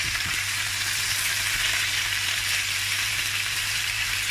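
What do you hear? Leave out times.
Cubes of Iberian pork loin sizzling steadily in a shallow layer of hot olive oil, seared over high heat and turned now and then with a spatula.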